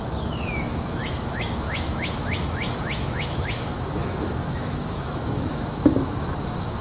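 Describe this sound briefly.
An insect chorus with a steady high-pitched drone over a low outdoor hiss.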